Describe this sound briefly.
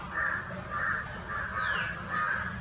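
Harsh, repeated bird calls.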